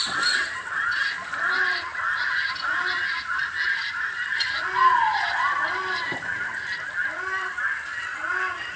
Sound effects > Animals
Aviary - Various; includes Large Guineafowl Group and White-faced Whistling Ducks
Recorded with an LG Stylus 2022. At Hope Ranch Zoo is an aviary home to among other birds, various ducks, including these white-faced whistling ducks.